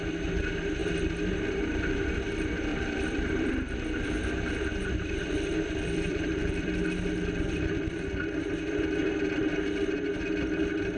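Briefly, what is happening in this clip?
Rally car driving at speed on a dirt road, its engine running hard and loud.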